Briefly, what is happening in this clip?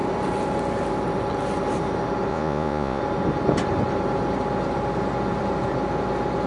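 A steady engine hum with several constant tones.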